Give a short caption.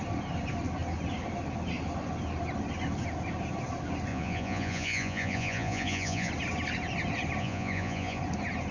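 A large flock of broiler chickens calling.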